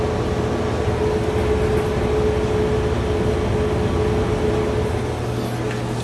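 Cutera xeo laser system powered on and running: a steady machine hum with a constant mid-pitched tone over a low drone and an even hiss.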